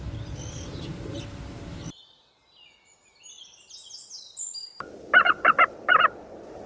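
Bird calls: a run of short, high chirps, then four loud, short calls in quick succession a little past the middle.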